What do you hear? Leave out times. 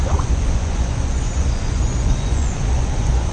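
Outdoor background: a steady low rumble of wind on the microphone under a steady high insect hum.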